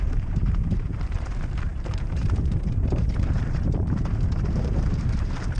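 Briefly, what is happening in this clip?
Wind buffeting the microphone of a mountain biker's camera on a fast descent, a steady low rumble, with the tyres crunching over gravel and stones and the bike rattling throughout.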